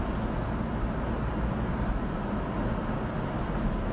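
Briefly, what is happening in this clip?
Steady road and engine noise of a car driving in traffic through a road tunnel, heard from inside the car.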